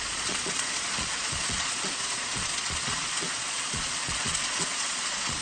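Flames roaring up around a thick porterhouse on a grill grate, a steady hiss of burning fat with an irregular low fluttering underneath, as the meat's sides char.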